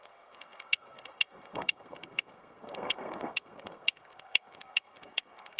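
Moderated Uragan Compact .177 bullpup PCP air rifle firing a rapid string of sharp shots, about three to four a second, the shot string played sped up.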